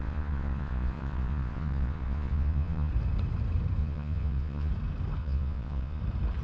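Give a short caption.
Steady road-traffic ambience: a low, continuous rumble of vehicles on the road, with no single event standing out.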